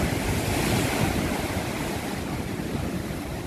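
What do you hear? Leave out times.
Rough storm surf.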